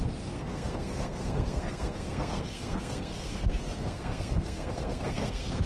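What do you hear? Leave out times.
Blackboard duster wiped back and forth across a chalkboard, erasing chalk writing: a run of soft rubbing swishes.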